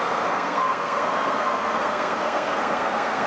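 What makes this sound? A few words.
diesel train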